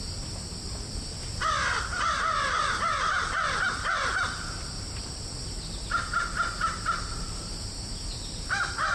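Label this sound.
crow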